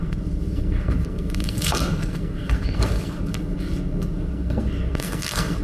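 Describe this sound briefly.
Kitchen knife cutting and splitting spring onion stalks on a wooden chopping board, faint.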